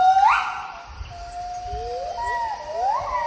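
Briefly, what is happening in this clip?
Pileated gibbons singing: a quick run of short hoots that swing up and down in pitch.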